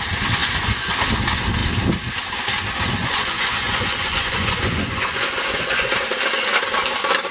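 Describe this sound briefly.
Ground-driven rotary hay rake in use, its wheels turning the raking reel: a loud, continuous, dense metallic rattling and clinking of tines and gearing, with irregular low rumbles underneath.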